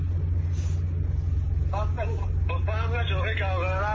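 A steady low hum runs throughout. A voice starts speaking about halfway through.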